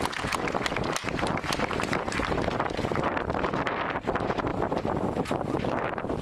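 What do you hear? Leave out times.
Heavy wind buffeting an outdoor microphone, covering a marching band that is playing underneath.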